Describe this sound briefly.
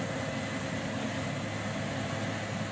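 A combine harvester's engine runs steadily.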